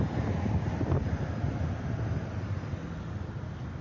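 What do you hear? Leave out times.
City road traffic, with cars passing close by and wind buffeting the microphone.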